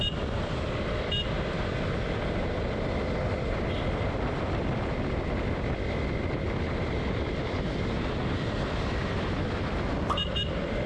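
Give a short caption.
KTM Duke 200's single-cylinder engine running as the motorcycle rides through traffic, under a steady heavy rush of wind on the camera's microphone.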